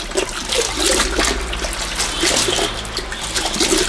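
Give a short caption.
Cloth floor mats being dunked and pressed by hand into a plastic bucket of soapy detergent water: irregular splashing and sloshing in bursts, with a few short pauses.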